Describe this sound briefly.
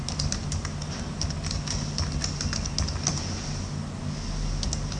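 Computer keyboard typing in quick bursts of keystrokes as a username and password are entered, over a steady low hum.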